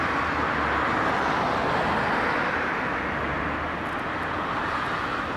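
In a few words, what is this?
traffic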